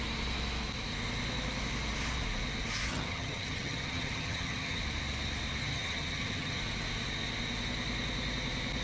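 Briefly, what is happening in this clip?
Carbureted motorhome V8 starting on the choke after sitting, heard from the cab with the engine cover off.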